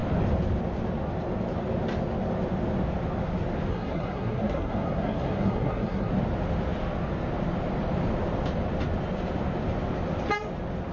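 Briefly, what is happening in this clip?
Scania K410 coach at highway speed heard from inside the cab: the steady drone of the engine mixed with tyre and road noise.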